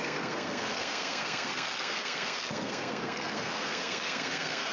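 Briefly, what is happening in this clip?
Stockmanns professional fireworks display: a dense, unbroken barrage of launches and bursts.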